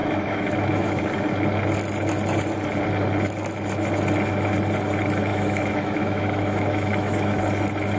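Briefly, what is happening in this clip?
Metal lathe running steadily, its motor and gears humming, while an M35 cobalt twist drill in the tailstock bores into stainless steel held in the spinning four-jaw chuck.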